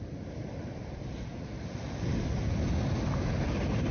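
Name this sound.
ocean waves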